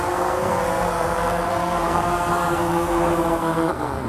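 DJI Phantom 4 quadcopter's four propellers giving a steady, loud multi-tone hum as it comes in to land. The sound cuts off abruptly near the end.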